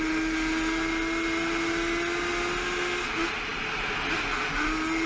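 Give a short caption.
Yamaha Banshee quad's twin-cylinder two-stroke engine racing flat track at high revs, the pitch slowly climbing down the straights.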